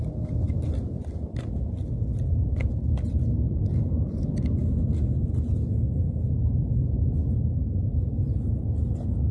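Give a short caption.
A bladed hand tool digging and scraping into dry, gritty garden soil.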